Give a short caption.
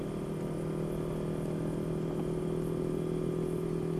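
A steady mechanical hum, like an engine idling.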